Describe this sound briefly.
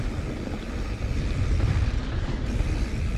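Wind buffeting the microphone and knobby tyres rolling over loose dirt as a mountain bike descends a downhill trail at speed, with scattered small clicks and rattles from the bike.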